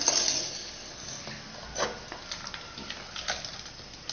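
Stainless-steel mixer jar and pot scraping and clinking as thick, coarsely ground horse-gram paste is scooped from the jar into the pot: a scraping rub in the first second, then a few short light clinks of steel on steel.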